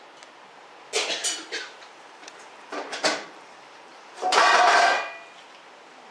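Round metal-mesh prospecting screens (graduated sieves) clattering and scraping against each other as they are picked up and handled: two short rattles, then a louder, longer metallic scrape near the end.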